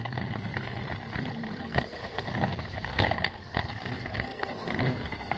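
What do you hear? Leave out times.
Plarail toy train's small battery-powered motor and plastic gears whirring steadily as it runs along plastic track, with a few sharp clicks.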